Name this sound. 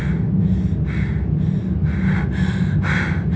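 breathing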